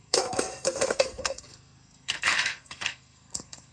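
Metal tongs clinking and clattering against a wire cooling rack and a stainless steel bowl while fried chicken wings are lifted into the bowl, in two bursts of clinks: one just after the start and another past the halfway mark.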